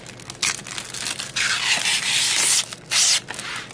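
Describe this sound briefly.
Protective plastic film being peeled off the clear front of a magnetic picture frame, a crackling rip in several pulls.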